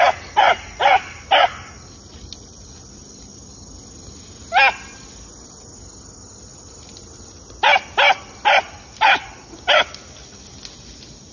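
Rabbit hound barking in short, sharp barks: a quick run of about six at the start, one alone about four seconds in, then a run of five near the end. This is the hound giving voice while running a rabbit's track.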